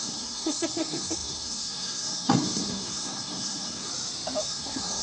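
A steady chorus of insects, crickets chirping as though night had fallen, set off by the darkness of a total solar eclipse. A few soft voices and a single sharp knock about halfway through sound over it.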